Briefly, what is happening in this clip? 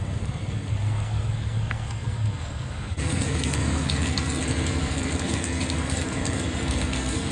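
Steady rain with vehicle engine noise and a low rumble.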